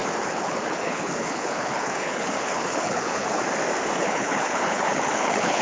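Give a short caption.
Shallow stream running over stones: a steady rush of flowing water.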